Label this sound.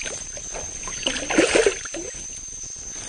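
fish splashing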